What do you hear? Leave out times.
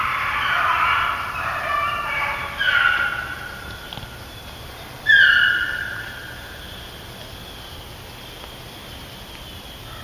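A pack of young beagles baying on a rabbit's trail, drawn-out calls that fall in pitch.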